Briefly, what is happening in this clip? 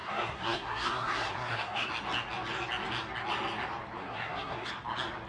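A flock of flamingos honking, many goose-like calls overlapping without pause.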